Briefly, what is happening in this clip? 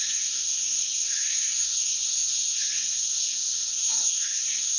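Steady, unbroken high-pitched insect chorus of crickets and similar summer insects in woodland, with faint soft low knocks now and then.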